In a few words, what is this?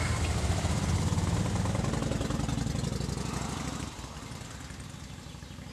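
motorcycle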